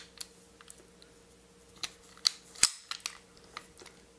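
Scattered metal clicks and light knocks of a 1911 pistol's steel slide, recoil spring parts and frame being handled during reassembly, with the sharpest click a little over two and a half seconds in.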